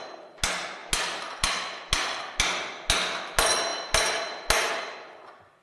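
Hammer blows on a metal driving tool set on a separator's bearing bush, tapping the bush down over the angular contact ball bearings on the spindle. Even strokes about two a second, each ringing like steel, stopping near the end with the last ring dying away.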